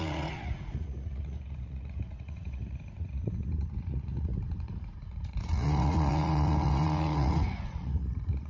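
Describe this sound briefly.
Small-engine pole saw running while cutting branches out of a tall bush.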